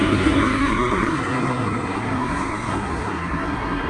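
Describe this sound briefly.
A car passing close by on a wet road.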